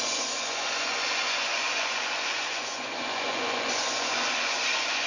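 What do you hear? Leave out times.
Vertical belt sander running with a steady whine while a rifle stock's recoil pad and butt are ground against the abrasive belt.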